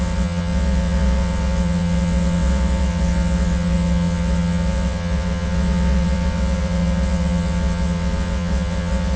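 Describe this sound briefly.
Steady electrical mains hum, a low, unchanging buzz with nothing else heard.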